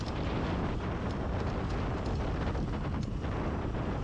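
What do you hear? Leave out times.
Steady wind noise buffeting the microphone, with the rumble of tyres rolling over a loose, rocky dirt trail, as an electric dirt bike rides along.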